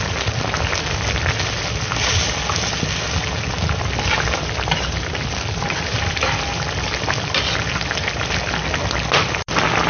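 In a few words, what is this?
simmering pot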